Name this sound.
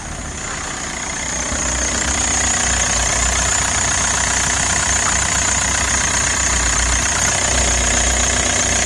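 diesel engine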